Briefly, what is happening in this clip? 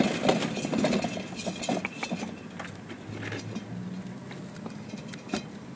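Degu nibbling and crunching a fresh vine leaf.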